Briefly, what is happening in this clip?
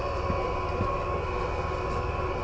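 Steady droning hum with several held tones, with a few faint clicks on top.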